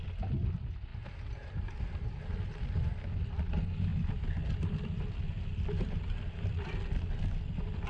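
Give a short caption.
Wind buffeting the camera's microphone in a steady low rumble, with the rolling noise and rattle of a gravel bike on a rough trail.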